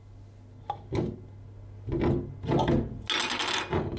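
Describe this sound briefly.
A glass jar holding liquid being handled on a wooden workbench: a dozen or so separate knocks and clinks as it is set down and picked up.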